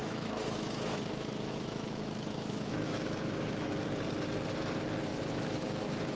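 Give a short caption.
Homemade double lawn mower's two small petrol engines running steadily while it is pushed through grass.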